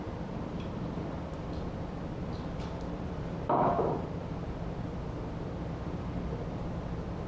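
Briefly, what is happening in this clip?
Handling noise from a small battery-powered bait aerator pump's plastic case.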